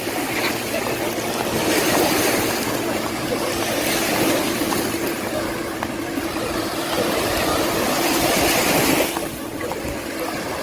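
Small Adriatic waves washing onto a sandy beach, the wash swelling and easing every few seconds. A single sharp click sounds near the end.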